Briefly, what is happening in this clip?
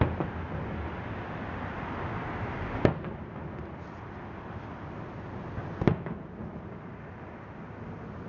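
Fireworks display.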